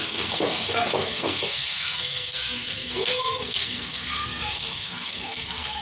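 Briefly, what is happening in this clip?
Tripe (matumbo) dry-frying in a pot over a gas flame, sizzling steadily, with occasional clicks of the spoon stirring against the pot.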